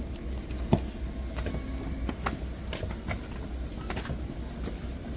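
Light footsteps on a stone path, a soft tap about every two-thirds of a second, over a faint low rumble.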